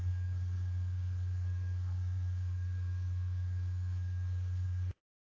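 Steady low electrical hum with a faint thin higher whine above it, which cuts off abruptly to silence about five seconds in.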